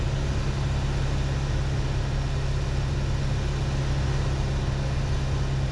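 Piper Warrior's four-cylinder Lycoming engine and propeller droning steadily in flight, throttled back for the approach.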